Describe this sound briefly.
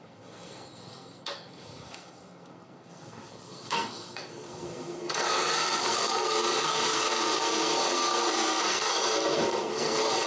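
Wood lathe with a turning tool hollowing out the inside of a spinning soft white maple box blank.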